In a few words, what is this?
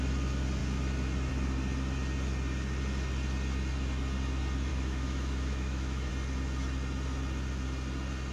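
tractor engine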